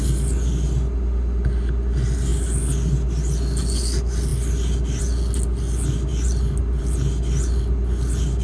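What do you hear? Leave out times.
A 1095 carbon-steel pocketknife blade (GEC TC Ancient Barlow) being stroked across a Shapton Glass whetstone.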